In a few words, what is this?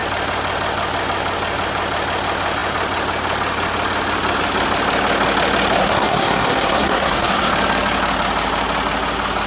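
tractor engine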